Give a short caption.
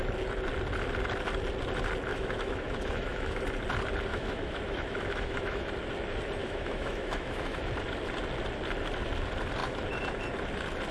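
Wind buffeting the microphone and road noise from a scooter being ridden, a steady rumbling rush.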